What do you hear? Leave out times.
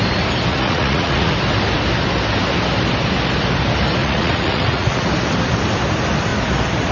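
Steady, unbroken rushing noise of water from the Horseshoe Falls and the tour boat's churning wake.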